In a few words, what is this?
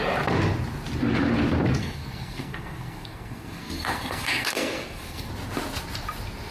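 door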